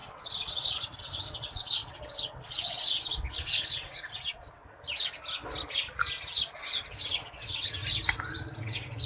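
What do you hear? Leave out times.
Small birds chirping and tweeting in a rapid, continuous stream of high chirps.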